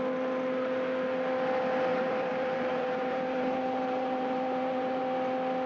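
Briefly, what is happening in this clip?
Stationary thickness planer running with a steady, multi-toned hum.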